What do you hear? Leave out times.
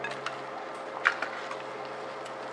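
Oat crumble topping sprinkled by hand into an aluminium baking pan: a few light clicks and taps.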